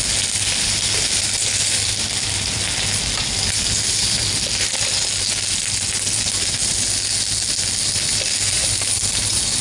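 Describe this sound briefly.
Thin slices of pork sizzling on an electric grill plate.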